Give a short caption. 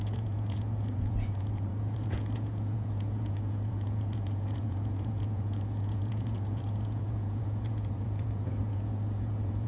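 Wet, sticky clicking and crackling of slime being squeezed and kneaded by hand.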